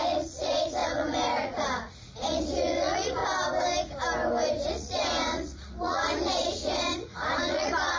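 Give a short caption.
A class of young children reciting the Pledge of Allegiance together in unison, phrase by phrase, with short breaks between phrases.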